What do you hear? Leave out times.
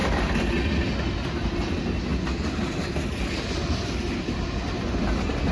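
Freight train of boxcars, covered hoppers and tank cars passing close by, its wheels running over the rails in a steady clatter.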